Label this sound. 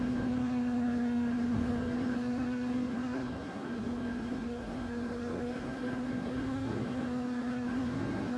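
vacuum cleaner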